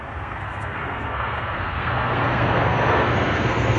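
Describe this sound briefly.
C-130 Hercules four-engine turboprop transport flying low overhead.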